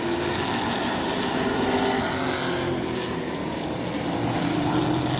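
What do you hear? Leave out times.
Vintage stock cars, V8 and inline-six, racing around a short oval.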